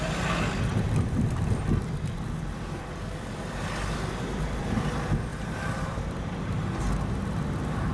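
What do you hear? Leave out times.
Car engine and road noise: the car sits in a queue.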